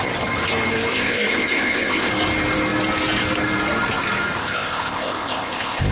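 Steady trickling and splashing of running water in aquarium tanks.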